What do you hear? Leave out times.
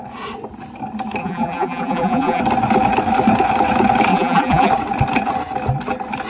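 20 hp stationary diesel engine being turned over by hand during a start attempt.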